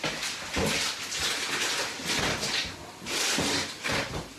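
Four separate knocks and clunks of kitchen handling noise, the loudest about halfway through, one of them drawn out a little longer like a short scrape.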